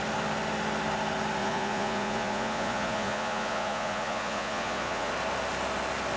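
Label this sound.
hoist engine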